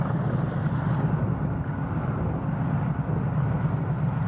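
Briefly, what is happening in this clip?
Two Class 50 diesel locomotives running under power as they pass, their English Electric 16-cylinder engines giving a steady deep drone. A higher whine.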